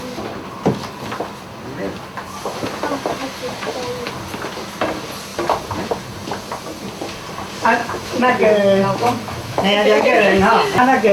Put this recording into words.
Traditional Wedding Ceremony, Sony Hi-MD MZ-RH1 +Sony ECM-MS907